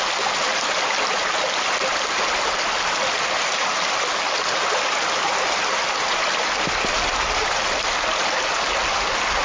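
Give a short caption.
Shallow rocky stream running over stones: a steady rush of water that shifts up and down in level a few times.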